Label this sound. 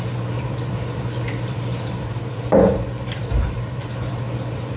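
water tap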